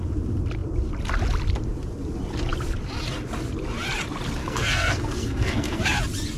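Repeated water splashes as a hooked fish thrashes at the surface and is guided into a landing net, over a low steady rumble of wind on the microphone.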